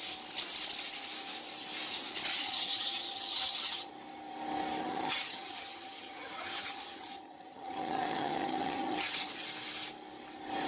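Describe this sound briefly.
Compressed-air blow gun blasting in repeated bursts of loud hiss, with short breaks, blowing solvent and dirt out of the cleaned parts of a two-stroke brush cutter carburetor.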